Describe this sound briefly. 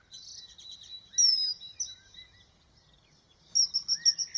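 Common kingfisher calling.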